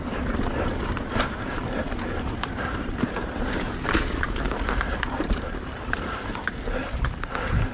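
Mountain bike rolling fast down a dirt and rock trail: steady tyre noise with the bike rattling and knocking over bumps. The sharpest knock comes about four seconds in, with a cluster more near the end.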